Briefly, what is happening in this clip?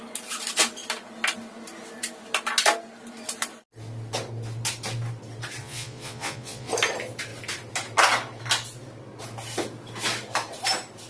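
Cordless drill-driver driving a screw through a metal fitting plate into a plywood door panel.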